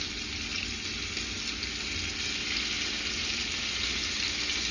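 Chicken pieces sizzling steadily in melted butter in a frying pan as more pieces are laid in to sear.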